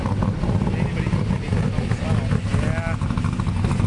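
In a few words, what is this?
truck engine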